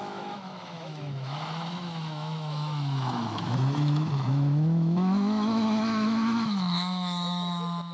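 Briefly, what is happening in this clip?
Rally car engines revving hard on a gravel stage, the pitch climbing and dropping again and again with gear changes and lifts off the throttle. Three passes are joined by abrupt cuts.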